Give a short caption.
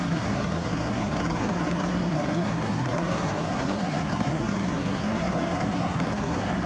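Sakai ER501F cold milling machine running steadily under load, its heavy diesel engine and cutting drum making a loud, dense mechanical noise as it removes a worn asphalt surface. The engine note shifts slightly in pitch now and then.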